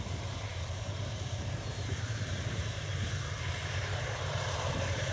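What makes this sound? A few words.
diesel locomotive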